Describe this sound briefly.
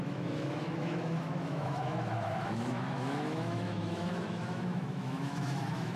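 Several banger racing cars' engines running together and revving, their pitch climbing and falling as the cars accelerate round the oval.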